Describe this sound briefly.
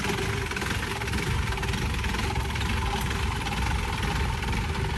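Mahindra jeep's diesel engine running steadily with a low, even throb.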